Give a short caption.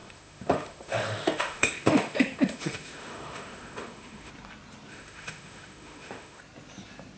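A baby's hands tapping and patting a plastic high-chair tray while picking up small pieces of food: scattered quiet taps and clicks.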